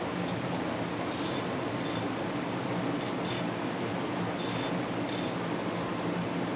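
Light metallic clinks, about seven short ones scattered over several seconds, as tools and metal parts are handled at the rear axle of a Yamaha Grizzly 700 ATV during a CV shaft replacement. A steady fan-like hum and hiss runs underneath.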